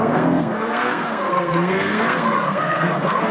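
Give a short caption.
Drift car's engine revving hard from inside the cabin, its pitch rising and falling again and again as the throttle is worked through the slides.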